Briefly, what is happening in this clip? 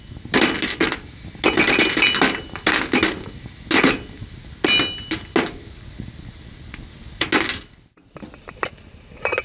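Popcorn kernels popping inside a lidded metal pot on a small wood stove, sharp pops scattered throughout.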